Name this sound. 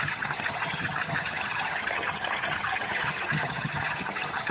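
stream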